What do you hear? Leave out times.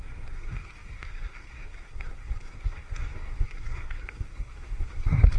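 Mountain bike descending a dirt trail at speed: steady wind rumble on the microphone over tyre and drivetrain noise, with sharp knocks and rattles as the bike hits bumps.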